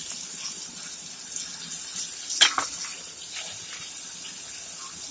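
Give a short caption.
Serving spoon knocking and scraping against metal pots and a china plate as mashed potatoes and sliced carrots are dished up, over a steady hiss.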